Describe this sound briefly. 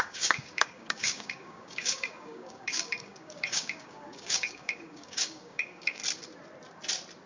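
Hand clapping: a few quick claps as the applause thins out.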